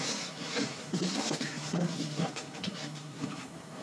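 Handling noises while unpacking and assembling a backpack leaf blower: plastic parts knocking and plastic wrapping crinkling, in a string of short knocks, the loudest about two seconds in. A steady low hum runs underneath.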